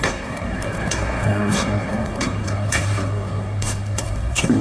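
Irregular sharp metallic clinks against a metal cooking pot, about one a second, as flaked saltfish is stirred by hand into reduced coconut milk, over a steady low hum.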